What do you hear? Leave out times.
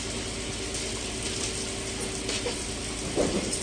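Water spraying from a garden hose nozzle onto a motorcycle, hissing and splattering in irregular bursts that ease off in the later part.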